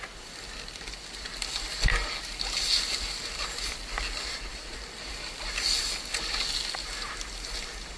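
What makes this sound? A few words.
knock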